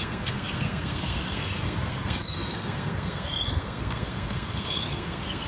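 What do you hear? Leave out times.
Low wind rumble on the microphone, with scattered short bird chirps and whistles over it.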